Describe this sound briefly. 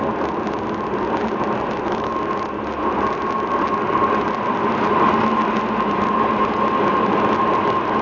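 Steady road and tyre noise with engine hum, heard from inside a car's cabin cruising on a freeway, with a thin tone that drifts slowly in pitch.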